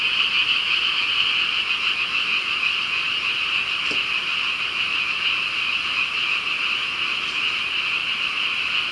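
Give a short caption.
Steady chorus of many frogs calling.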